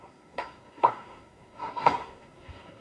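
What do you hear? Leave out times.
Tin food can knocking and scraping on a wooden floor as a cat noses and pushes it. The clanks come irregularly, about a dozen of them, some ringing briefly.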